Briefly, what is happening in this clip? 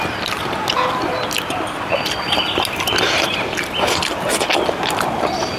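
A person chewing food with the mouth closed, picked up close by a clip-on microphone: faint, irregular small clicks and soft chewing sounds.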